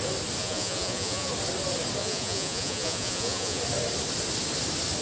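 Outdoor background ambience: a steady low rumble under a steady high hiss, with no clear event standing out.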